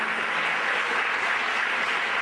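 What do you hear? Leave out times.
The last notes of an acoustic guitar and cello piece die away.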